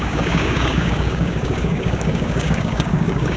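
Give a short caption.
Steady low drone of a passing general cargo and gravel carrier ship, under wind on the microphone and washing water.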